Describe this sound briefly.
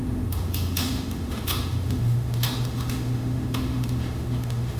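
Hands working a wig at the hairline: rustling of hair and lace with scattered small clicks and handling noises, over a low steady hum.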